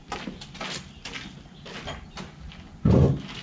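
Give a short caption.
Knocks, clunks and scraping from hands-on exhaust work under a pickup truck, as rubber hangers are worked onto the exhaust pipes.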